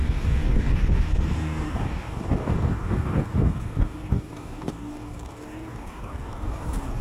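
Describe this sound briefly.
Wind buffeting the microphone and road noise while riding an electric scooter.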